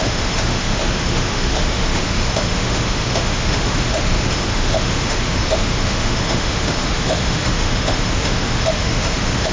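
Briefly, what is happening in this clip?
Antique skeleton clock's escapement ticking at a steady, even beat, over a faint steady hiss and low hum.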